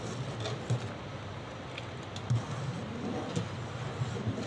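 A metal spoon stirring milk and ground rice in a large steel pot, with a few light clicks and one louder knock of the spoon on the pot about halfway through, over a steady low hiss.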